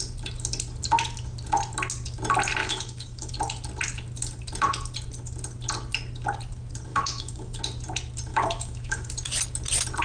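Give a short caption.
Kitchen knife cutting raw vegetables on a plastic cutting board.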